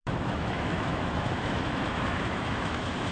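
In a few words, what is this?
vehicle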